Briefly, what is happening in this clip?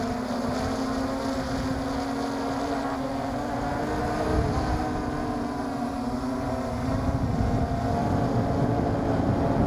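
MJX Bugs 3 quadcopter's brushless motors and propellers whining, heard from its onboard camera.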